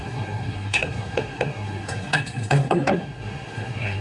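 Sharp clinks and knocks of a utensil and a container against a stainless steel mixing bowl as potato starch is poured and scooped in. The loudest cluster comes about three seconds in, over a steady low hum.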